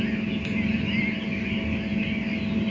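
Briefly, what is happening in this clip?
Many small birds chirping together, a busy scatter of short high calls, over a steady low hum.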